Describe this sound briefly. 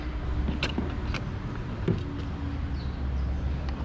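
Sharp clicks and taps of a thin metal pick tool against the plastic interior door trim of a Mazda CX-5, as trim pieces around the door handle are pried out.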